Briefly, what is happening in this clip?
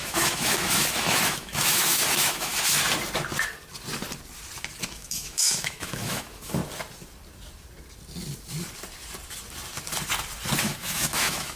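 Close handling noises: irregular rustling, crinkling and clicks, as of gear or packaging being handled.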